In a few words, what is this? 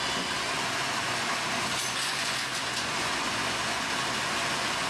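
truck engine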